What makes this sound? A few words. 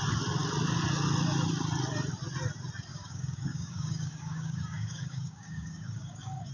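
motorcycle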